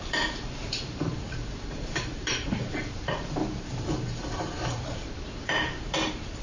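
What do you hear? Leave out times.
Metal cutlery clinking and scraping on a ceramic plate as chicken is cut with fork and knife: scattered sharp clinks.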